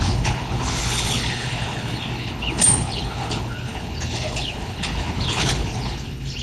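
Electric overhead garage door closing: the opener and the door rollers run steadily as the panels travel down the track. A single sharp click a little past two and a half seconds in is the loudest moment.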